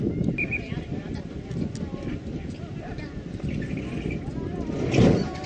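Open-air football ground sound: distant shouts and calls from players and onlookers over a steady low rumble of wind on the microphone, with one sharp thump a little before the end.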